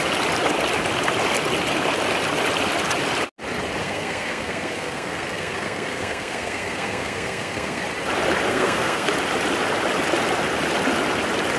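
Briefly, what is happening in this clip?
Steady rush of running water, like a flowing stream.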